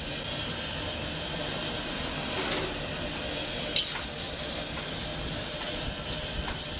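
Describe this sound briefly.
Steady hiss of a gas burner with oil frying in an iron kadai, broken by a few sharp clinks.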